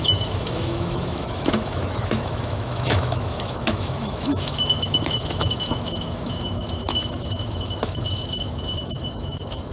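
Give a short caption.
Mountain bikes and a leashed dog passing over a pine-needle trail, with a continuous metallic jingling and a high ringing tone that carry on as they move away.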